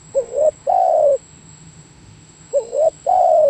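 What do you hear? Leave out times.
Spotted dove cooing.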